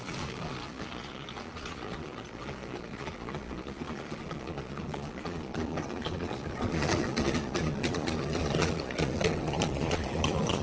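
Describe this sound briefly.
Outdoor street ambience in a busy pedestrian shopping street: a steady wash of town noise and distant voices.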